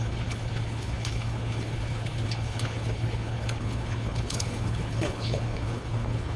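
Light scattered clicks and taps of hand tools and small metal parts being handled, with one sharper knock about five seconds in, over a steady low hum.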